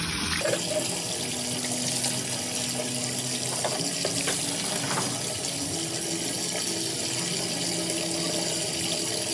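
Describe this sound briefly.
Water running steadily from a tap, an even rushing hiss.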